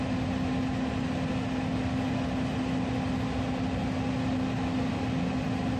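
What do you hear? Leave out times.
A steady hum with one constant low tone, like a running appliance or fan.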